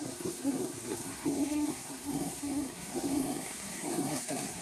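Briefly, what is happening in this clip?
GWR Hall class steam locomotive No. 4953 'Pitchford Hall' moving slowly past at close range.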